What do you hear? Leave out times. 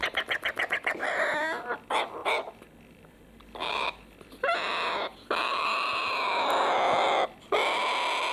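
Young hand-reared corella begging for food from a spoon with harsh, rasping calls.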